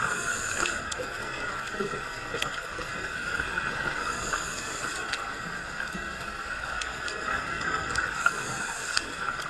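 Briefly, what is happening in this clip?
Scuba diver breathing through a regulator, heard from inside a GoPro housing.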